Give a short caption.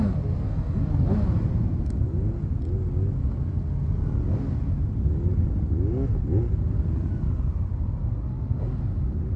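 Sport-bike engines of a motorcycle group ride.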